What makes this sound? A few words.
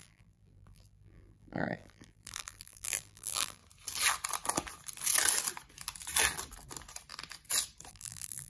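card pack wrapper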